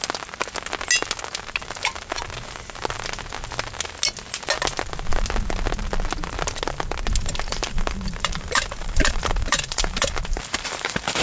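Glass canning jar clinking and knocking against a metal camp pot as home-canned moose meat is shaken out into it. A run of knocks over a low rumble comes from about four and a half seconds in until near the end.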